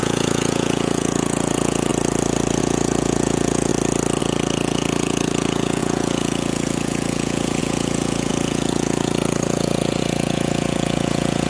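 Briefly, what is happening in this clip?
5 hp Briggs & Stratton single-cylinder four-stroke engine on a 1979 Mountfield M1 Monarch rotavator, running steadily on its first run after more than twenty years in storage.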